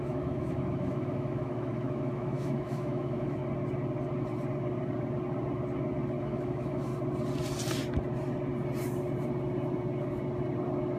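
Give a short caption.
Steady machine hum with a few held tones, at an even level throughout: room tone from a running appliance or fan.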